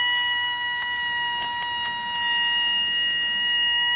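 A works hooter sounds one long, steady, high note, signalling the end of the shift.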